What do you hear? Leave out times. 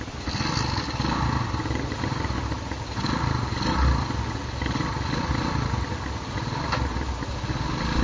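Small motorcycle engines running along a dirt track, with a low rumble.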